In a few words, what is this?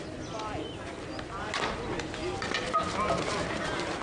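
softball bat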